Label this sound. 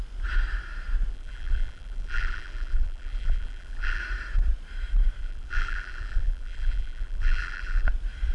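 breathing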